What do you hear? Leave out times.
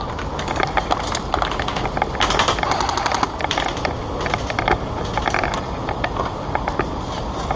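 Airsoft guns firing rapid bursts of BBs, a brisk clatter of shots running on and off through the whole stretch, with several louder bursts.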